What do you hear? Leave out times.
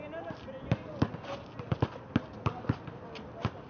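A basketball bouncing repeatedly on pavement in irregular sharp thuds.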